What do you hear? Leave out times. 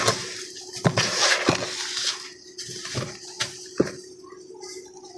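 Hands crumbling damp cement in a plastic tub and pressing on a bucket-molded cement block.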